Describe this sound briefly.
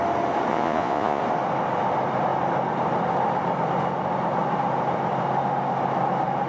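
Running sound inside a Sotetsu 11000 series motor car: the Mitsubishi IGBT-VVVF inverter and traction motors whine in several tones that climb slowly in pitch as the train gathers speed, over wheel and rail noise.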